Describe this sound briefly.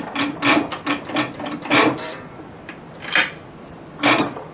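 Cowboy CB-4500 heavy leather sewing machine driven slowly by its servo motor, stitching through several layers of saddle leather.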